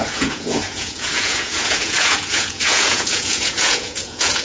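Plastic packaging crinkling and rustling in irregular bursts as it is handled and pulled from a headphone box.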